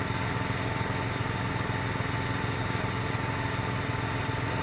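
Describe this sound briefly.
Small engine powering a homemade hydraulic well-drilling rig, running steadily while the rig drills through hard clay.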